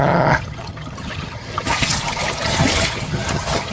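A brief, loud, steady humming tone for about half a second at the start. From about two seconds in come crackling and splashing of broken ice slush and shallow water, stirred underfoot at the icy river edge.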